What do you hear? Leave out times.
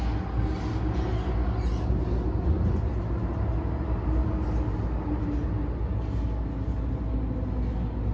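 MTR Tsuen Wan Line M-train heard from inside the car as it brakes into a station: a steady low rumble of wheels on rail.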